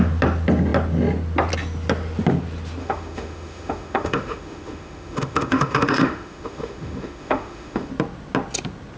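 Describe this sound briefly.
Scissors cutting through heavy fabric on a tabletop: irregular snips and clicks of the blades closing, coming in small clusters with pauses between.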